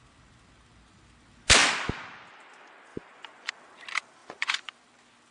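A single shot from a Ruger American Ranch bolt-action rifle in .350 Legend, its report dying away over about a second. It is followed by a run of short metallic clicks as the bolt is worked to eject the spent case and chamber the next round.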